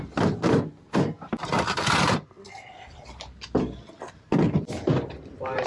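Objects being handled in and lifted out of a plastic storage tote: a string of sharp knocks and thunks as wood and boards bump the tote's hard plastic sides, with a longer scrape about one and a half seconds in.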